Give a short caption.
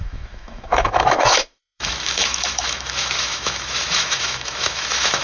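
Black bubble-wrap plastic packaging crinkling and crackling as hands unwrap a package, with many small crackles.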